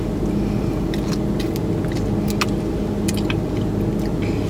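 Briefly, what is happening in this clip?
Thick milkshakes being sucked up through plastic straws: scattered wet clicks and short hissing slurps.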